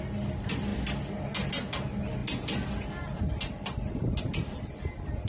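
Wooden machinery of a working paltrok wind sawmill: irregular knocks and clicks, two or three a second, over a low steady hum that fades about halfway through.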